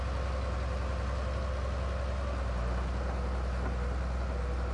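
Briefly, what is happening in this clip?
Crawler tractor's diesel engine running steadily under load while towing a motor grader.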